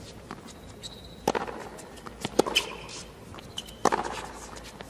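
Tennis rally on a hard court: about four racket strikes of the ball, roughly a second apart, with short high squeaks of tennis shoes on the court between them.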